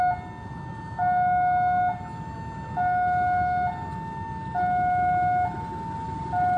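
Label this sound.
level crossing alarm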